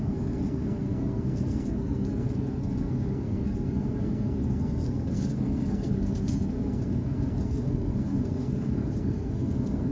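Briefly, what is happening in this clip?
Cabin noise inside an Airbus A350-900 on the ground before takeoff: its Rolls-Royce Trent XWB engines running at idle under a steady low rumble and hum.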